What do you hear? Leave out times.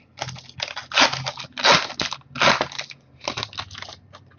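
Crinkly wrapper of a trading-card pack being handled.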